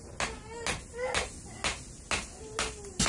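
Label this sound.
hammer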